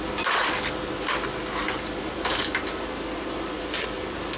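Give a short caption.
Stick (arc) welding on a steel exhaust pipe.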